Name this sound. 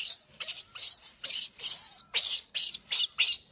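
monkey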